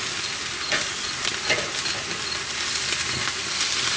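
Skin-on chicken thighs sizzling over charcoal on a pit barrel cooker grate as the skin crisps: a steady hiss with scattered crackling pops.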